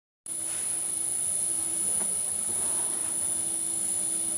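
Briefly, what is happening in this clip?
Clicks and knocks of metal parts being handled at a lathe.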